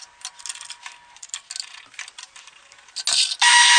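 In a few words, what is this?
drill press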